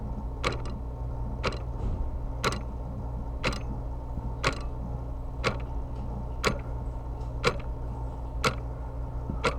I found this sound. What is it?
Sound effects > Objects / House appliances
CLOCKTick-Blue Snowball Microphone, MCU Wall Nicholas Judy TDC
A wall clock ticking.
clock, wall, Blue-Snowball, tick, Blue-brand